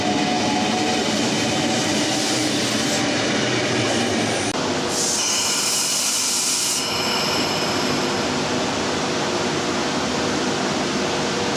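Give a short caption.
Sydney Trains double-deck electric train running past along the platform, its wheels rumbling on the rails while the motor whine slowly rises in pitch as it gathers speed.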